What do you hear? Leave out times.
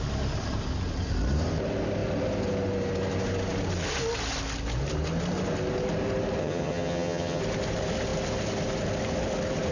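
Diesel engine of an all-terrain swamp vehicle running under way.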